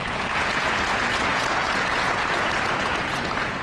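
Audience applauding steadily, a dense clapping that eases off slightly near the end.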